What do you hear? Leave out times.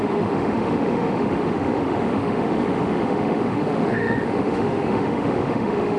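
Steady cabin noise of an Airbus A320 descending to land: an even rumble of engines and rushing air with a faint steady hum.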